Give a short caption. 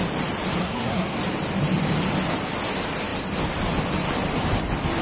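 Heavy storm rain pouring down onto corrugated tin roofs: a steady, loud rushing hiss.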